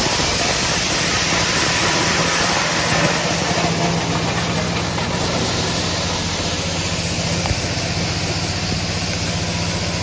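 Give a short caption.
Engine-driven corn thresher running: a steady engine drone under a hiss of shelled kernels spraying out.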